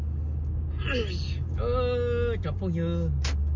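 Steady low rumble of a car driving slowly, heard from inside the cabin, with a man talking over it.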